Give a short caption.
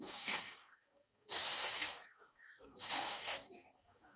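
Hand rubbing oil into flour in a plastic mixing bowl.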